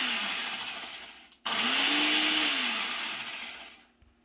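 Personal blender pulsed twice to mix a liquid honey mustard dressing: each pulse the motor spins up and winds down over about two seconds, the second starting a little over a second in.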